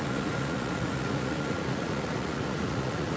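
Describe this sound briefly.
Steady interior noise of a city bus heard from a passenger seat.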